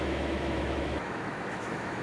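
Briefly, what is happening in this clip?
Steady low drone of an idling semi-truck diesel engine.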